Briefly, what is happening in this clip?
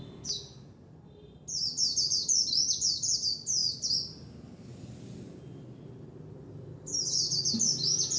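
Caged white-eye (khuyên) singing: short high chirps.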